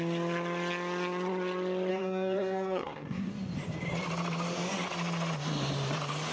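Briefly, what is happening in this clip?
Turbocharged four-cylinder Rally2 cars, starting with a Hyundai i20 Rally2, driven flat out on a tarmac stage one after another. The engines rev hard, stepping up and down through gear changes and lifts for the bends, with tyre squeal.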